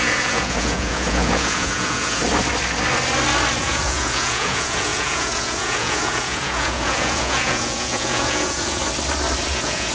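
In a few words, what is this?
pressure washer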